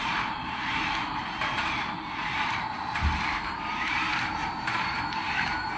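Radio-control toy Airbus A380 airliner driving across a tiled floor: a steady, gritty whir from its small electric motor and plastic gears, swelling and dipping about once a second.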